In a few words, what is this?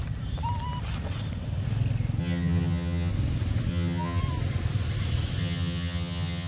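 vehicle engine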